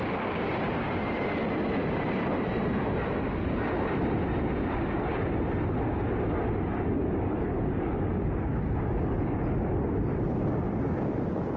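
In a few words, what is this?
jet airliner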